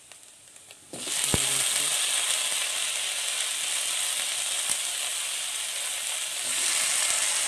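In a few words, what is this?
frying food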